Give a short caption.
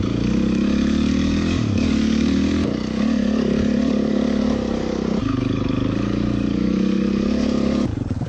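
Honda CRF450 dirt bike's single-cylinder four-stroke engine running with the revs rising and falling.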